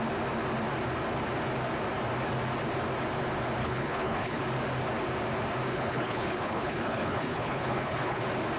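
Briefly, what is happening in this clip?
In-cockpit noise of a Turkish Stars NF-5 fighter jet in flight: the steady, loud rush of its jet engines and airflow over the canopy, with a few low steady tones underneath.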